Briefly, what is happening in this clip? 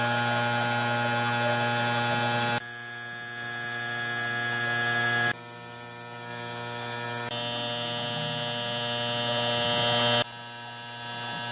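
A steady electric hum with many evenly spaced overtones.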